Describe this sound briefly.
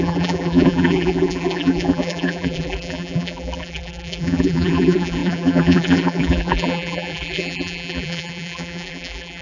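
Underwater sound of a scuba diver's regulator breathing.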